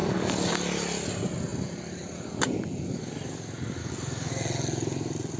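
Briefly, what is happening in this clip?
Small motorcycle engines running on the road, one passing close by.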